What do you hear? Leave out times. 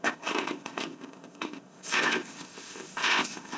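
Fruit, onions and eggs being set one by one into clear plastic fridge bins and a plastic egg tray.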